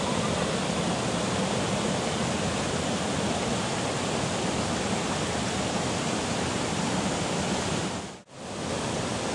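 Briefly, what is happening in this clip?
Rushing water of a jungle waterfall and the rocky stream below it, a steady hiss.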